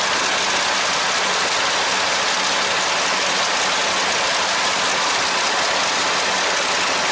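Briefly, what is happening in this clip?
Combine harvester running steadily at close range, its engine and threshing machinery going under load as the header cuts flattened, lodged rice.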